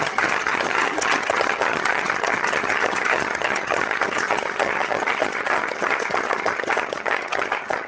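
Audience and panelists applauding: many hands clapping together, dying away near the end.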